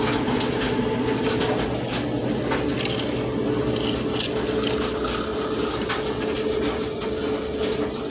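Steady mechanical hum with one held tone over a low drone, and scattered light clicks and scrapes as a cardboard template is handled against a plastic headlight bucket.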